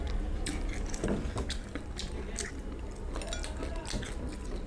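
A person chewing crispy fried chicken close to a lapel microphone, with irregular sharp crunches and wet chewing sounds.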